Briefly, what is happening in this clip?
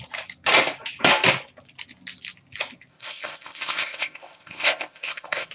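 An Upper Deck Premier hockey card box being opened by hand: irregular rips, crinkles and clicks of cardboard and wrapping, with the metal collector's tin from inside it being handled.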